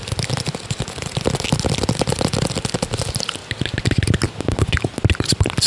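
ASMR tapping and handling of a small object held close to a microphone: a fast, dense run of small clicks and crackles, with heavier, deeper taps between about three and a half and five and a half seconds in.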